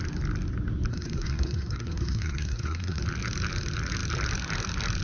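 Fishing reel being cranked steadily to wind in line, its gears whirring in a rhythm of about two turns a second. Wind rumbles on the microphone.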